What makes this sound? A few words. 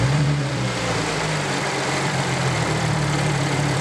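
car engine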